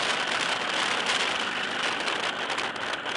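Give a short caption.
Motorcycle engine running while riding, its pitch rising and falling through the bends.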